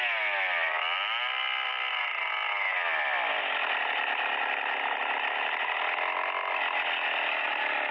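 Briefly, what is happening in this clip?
STIHL 070 two-stroke chainsaw ripping lengthwise through a Merbau log at high throttle. Its engine note dips and picks back up several times as the bar bogs under load.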